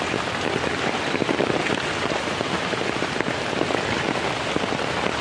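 Heavy rain falling steadily, a dense patter of drops on leaves and flooded ground.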